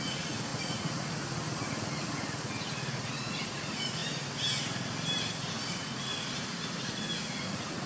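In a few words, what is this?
animal call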